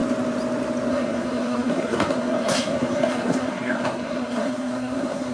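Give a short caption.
A metal spatula stirring and scraping chicken in a simmering pan.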